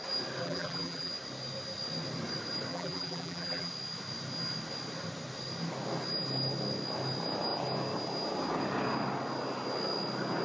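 Janser BS 580 floor grinder with counter-rotating heads grinding a concrete screed floor: a loud, steady motor and grinding noise with a constant high whine, and its attached dust extractor running with it.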